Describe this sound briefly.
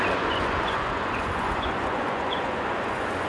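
Airbus A380's four Engine Alliance GP7200 turbofans heard from a distance as a steady jet rumble while the airliner flares and touches down.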